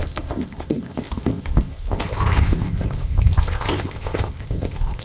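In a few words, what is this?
water lapping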